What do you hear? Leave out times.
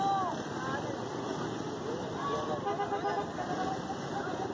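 Busy city street noise: a crowd chattering and talking over passing traffic, with a few short vehicle-horn toots.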